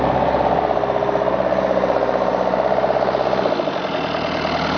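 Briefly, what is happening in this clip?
Bobcat 334 mini excavator's diesel engine running steadily, close up at the open engine compartment.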